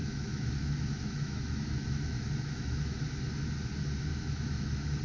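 Cooling fans of GPU mining rigs running steadily: a constant whirring rush with a low hum underneath and a thin steady whine above.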